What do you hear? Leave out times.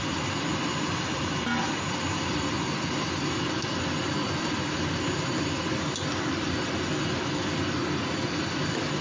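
Pot of vegetable broth boiling hard on a gas stove: a steady rumbling hiss.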